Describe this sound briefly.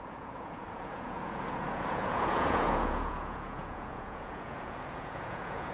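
Road vehicles driving past.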